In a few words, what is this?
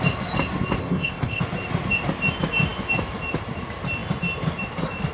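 train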